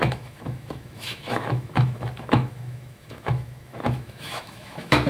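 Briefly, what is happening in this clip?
Irregular small clicks, taps and scrapes: a measuring scoop digging baking soda out of a cardboard box and tapping it into a plastic funnel on a plastic bottle.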